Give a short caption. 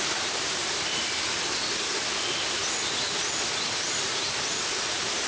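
A waterfall rushing steadily as it falls into its plunge pool, with faint high chirps now and then.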